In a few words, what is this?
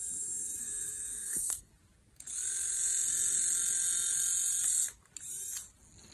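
camera motor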